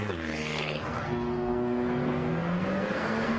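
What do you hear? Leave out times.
Several sports cars, one after another, accelerating hard away, their engine notes rising and dropping in pitch with each gear change. The sound switches abruptly a few times as one car gives way to the next.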